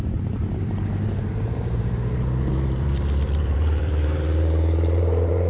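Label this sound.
car engine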